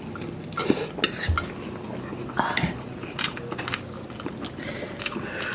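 Eating utensils clinking and scraping against a bowl or plate in a run of short, irregular clicks.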